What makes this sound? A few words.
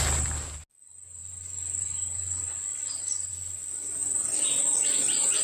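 insects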